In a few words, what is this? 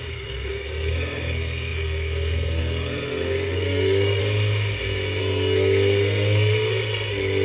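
car engine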